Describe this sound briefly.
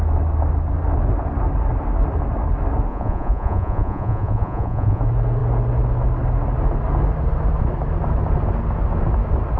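Porsche 911 Carrera 997.2's 3.6-litre flat-six exhaust, picked up by a microphone outside near the tailpipe, running steadily at highway cruising speed.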